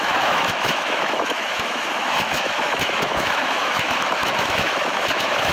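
Steady roar of tornado-strength wind and driving rain, with continual crackling and rattling throughout.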